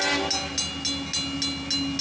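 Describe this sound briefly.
Union Pacific diesel locomotive's air horn sounding for the grade crossing: a long blast, a short one, and a final long blast, over the steady ringing of the crossing's Safetran mechanical bell.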